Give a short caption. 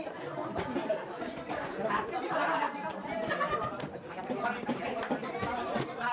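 Indistinct chatter of several teenage students talking over one another in a classroom, with no single voice standing out.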